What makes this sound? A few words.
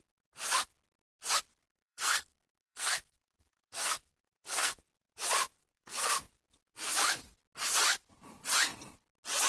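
paintbrush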